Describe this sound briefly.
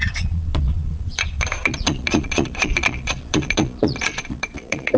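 Cylindrical metal hand mill grinding coriander seeds.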